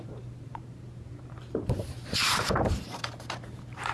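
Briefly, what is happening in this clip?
Pages of a large book being turned by hand: a few paper swishes and rustles.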